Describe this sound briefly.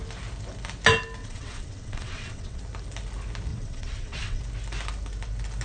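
A pat of butter sizzling and crackling steadily as it melts in a hot nonstick frying pan over browned shrimp pan juices.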